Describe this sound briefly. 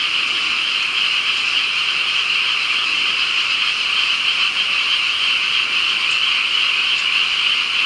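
A dense, steady chorus of many frogs calling at night, the individual calls blending into one continuous sound.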